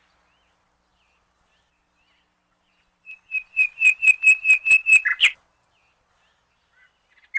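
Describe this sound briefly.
A small bird singing in short bursts of quick, high chirps.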